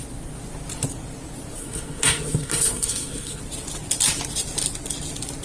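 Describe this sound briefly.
Hands handling a plastic multi-port USB charger, a USB cable and a small LED keychain light: scattered clicks and taps as connectors are plugged in and the pieces are picked up and set down, with some crinkling.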